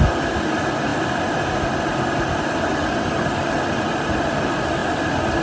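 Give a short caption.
Planet X Jobsworth X2 canister gas stove burner hissing steadily under its pot as the water heats toward the boil.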